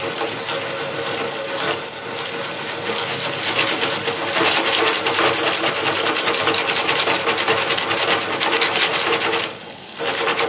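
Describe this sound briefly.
Jiffy Pop aluminium pan being shaken back and forth across a Coleman propane camp-stove grate while the popcorn heats, a continuous rasping scrape.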